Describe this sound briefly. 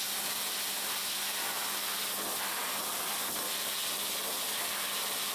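Abrasive blast cabinet in use: compressed air and grit hissing steadily from the blast gun.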